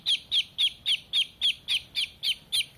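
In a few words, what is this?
duckling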